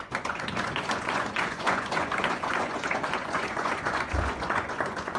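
Audience applauding: many people clapping at once, starting suddenly and dying away near the end.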